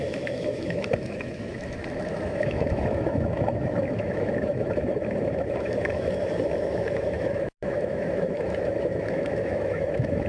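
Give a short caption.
Underwater recording of a steady rush of bubbling air escaping from helmet-diving helmets, with a steady droning hum carried through the water, all muffled.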